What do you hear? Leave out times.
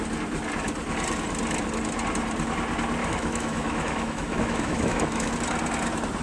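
Red T-40 tractor's diesel engine running steadily as it tows a hitched seed drill and harrow, with the drill's steel frame and harrow teeth rattling and clattering over the field.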